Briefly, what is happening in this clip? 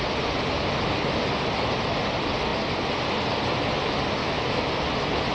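Whitewater rapids rushing steadily: an even, unbroken noise of churning river water.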